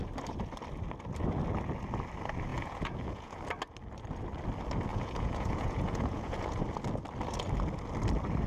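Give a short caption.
Trek Slash 8 mountain bike rolling down rocky singletrack: tyres running over loose stones with frequent short knocks and rattles, under heavy wind noise on the microphone.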